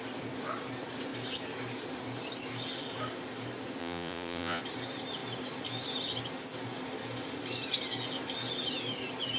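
A small cage finch singing: rapid high-pitched trills and chirps, with falling whistled sweeps near the end, starting about half a second in, over a faint steady low hum.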